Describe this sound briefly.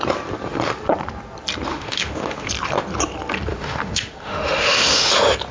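Close-miked ASMR eating: a person chewing mouthfuls of rice pulao and curry eaten by hand, with many short mouth clicks.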